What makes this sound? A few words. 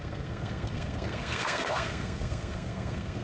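waves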